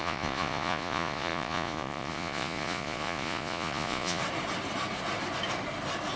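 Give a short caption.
Oxy-fuel gas torch flame hissing steadily as it heats a steel bar clamped in a vise, with a few sharp clicks of metal being handled.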